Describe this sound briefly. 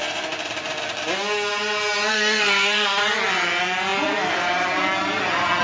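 Tuned Honda Wave drag bike's small single-cylinder four-stroke engine revving hard at full throttle, its pitch climbing and dropping back repeatedly as it shifts up through the gears on a quarter-mile run.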